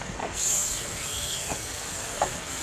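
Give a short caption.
Wind and choppy water around a small boat.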